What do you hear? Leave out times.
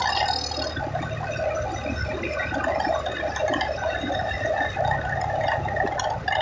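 Engine and road noise from inside a moving vehicle, with a continuous rattle of loose cabin parts over a rough road surface.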